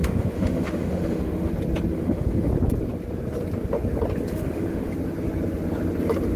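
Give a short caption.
Fishing boat's engine running steadily with a low hum, with a few light clicks and knocks scattered through it.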